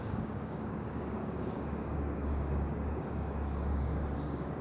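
Whiteboard marker squeaking in short strokes as words are written, over steady room noise with a low hum.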